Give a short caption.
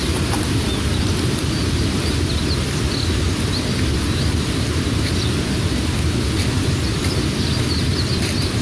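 Outdoor meadow ambience: a steady low rumble like wind, with many faint, high chirps scattered throughout.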